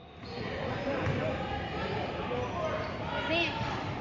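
Basketball game in a gym: a ball bouncing on the hardwood court amid steady, echoing hall noise and scattered voices, with a short shout about three and a half seconds in.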